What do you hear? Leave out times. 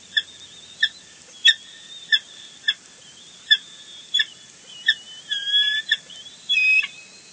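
Bald eagles calling: a long run of high, thin chirping and piping calls.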